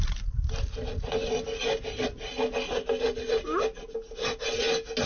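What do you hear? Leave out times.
Continuous rubbing and scraping made up of many quick clicks, over a steady hum.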